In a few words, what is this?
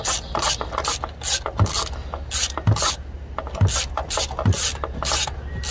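ratchet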